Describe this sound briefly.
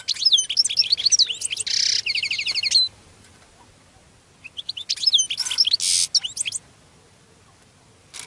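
Male European goldfinch singing in courtship.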